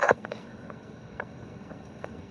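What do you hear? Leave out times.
Camera handling noise: a couple of sharp clicks.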